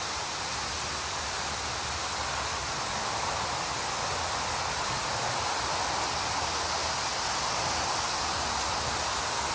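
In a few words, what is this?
rustling leaves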